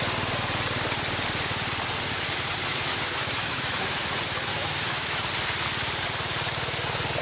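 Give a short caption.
Floodwater spilling over the edge of a road in a thin sheet, a steady rushing of water.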